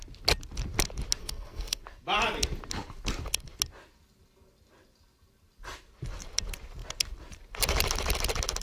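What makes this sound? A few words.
dog running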